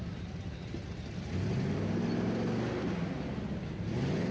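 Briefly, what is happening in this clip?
Jeep engine revving up and falling back again and again under load while rock crawling up steep ledges.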